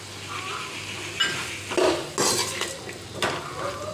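Steel ladle stirring sliced bitter gourd in a stainless steel kadai, scraping and clinking metal on metal several times after a quiet first second, the loudest clink about two seconds in. A faint sizzle of the vegetables frying in oil runs underneath.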